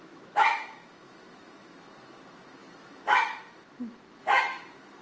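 A pug barking: three sharp single barks, one about half a second in and two close together near the end, with a short low sound between the last two.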